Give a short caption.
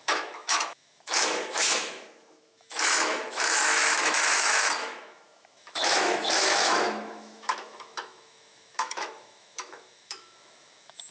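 Cordless impact driver rattling in short bursts.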